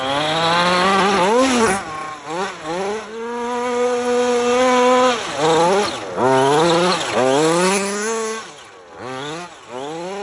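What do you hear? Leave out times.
Engine of a 1/5-scale RC rally car revving up and dropping back over and over as it is driven hard across dirt.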